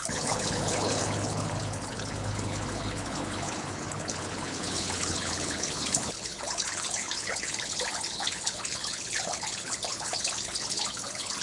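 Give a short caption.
Small garden fountain trickling and splashing steadily into a water basin.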